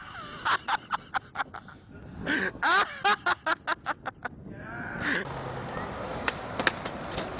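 A person laughing hard in two runs of short, rapid bursts, a cackling, quack-like laugh. About five seconds in it gives way to a steady rolling noise with a few sharp clicks from a skateboard on concrete.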